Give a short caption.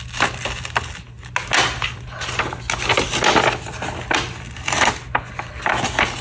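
DTF transfer film being peeled slowly off a fabric tote bag, crackling and snapping irregularly as it pulls away from the adhesive.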